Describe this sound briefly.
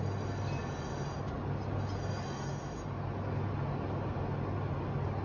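Metalworking machine running with a steady low hum and a high whine that comes and goes, typical of machine-shop cutting work.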